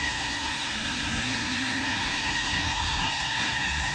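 FPV drone's electric motors and propellers whining at a steady throttle: a high, multi-tone hum holding an even pitch over a rushing hiss.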